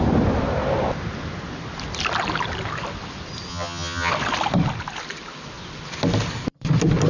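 Canoe being paddled through a narrow, overgrown river channel: irregular splashes and knocks of the paddle and hull, with reeds and leaves rustling and scraping against the boat, busiest near the end. The sound drops out for an instant about six seconds in.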